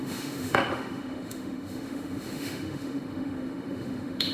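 A single sharp knock, as of a glass sauce bottle set down on the counter, then a faint click and a short rustle of handling, over a steady low hum.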